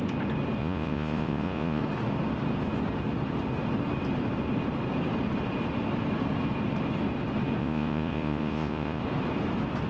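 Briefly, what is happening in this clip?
Running noise heard inside an N700 series Shinkansen motor car travelling at speed: a steady, dense rumble of wheels, rails and air.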